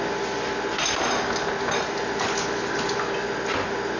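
Light knocks and rustles of fresh produce being picked up and set down by hand, the loudest about a second in and a few smaller ones after, over a steady low hum.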